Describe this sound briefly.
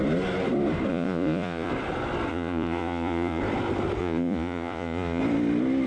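Dirt bike engine under racing throttle, its pitch climbing and falling again and again as the rider accelerates, shifts and backs off on the trail.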